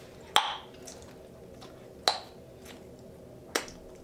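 Bubblegum bubbles popping: three sharp snaps about a second and a half apart, the first the loudest.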